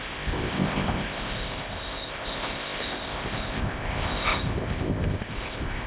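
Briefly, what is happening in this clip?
Sailboat sheet winch being cranked with a handle, its pawls ratcheting as the spinnaker sheet is winched in during a jibe.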